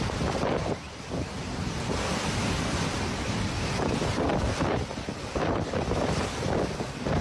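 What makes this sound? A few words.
wind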